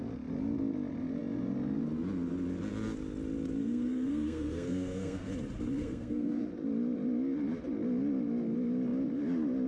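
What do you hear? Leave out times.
Enduro motorcycle engine revving up and down under throttle.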